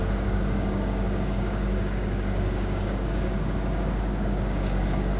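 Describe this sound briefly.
Caterpillar M313D wheeled excavator's diesel engine running steadily.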